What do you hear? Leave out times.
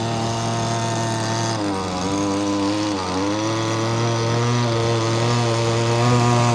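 Small two-stroke Poulan Weed Eater string-trimmer engine driving a radio-controlled mini jet boat, buzzing at high revs.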